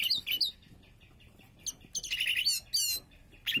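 Orange-headed thrush singing: short phrases of rapid, sweeping whistled notes, at the start, again about two seconds in, and once more just before the end, with brief pauses between.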